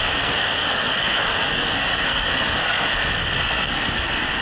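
Whitewater rapid pouring between large boulders: a loud, steady rush of water.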